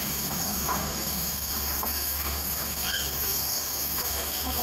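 Domestic chickens clucking and calling faintly in a few short, scattered notes, over a steady high insect drone.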